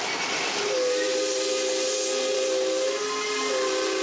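Steam locomotive whistle blown twice over a hiss of steam, sounding several notes at once. A long blast starts about a second in; after a short break near the end, a second blast begins and runs on.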